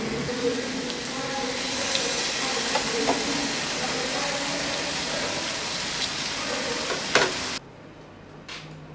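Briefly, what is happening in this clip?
Thin pork slices sizzling steadily in a nonstick frying pan, with a few sharp clicks of a utensil turning them.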